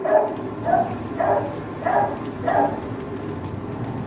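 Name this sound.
dog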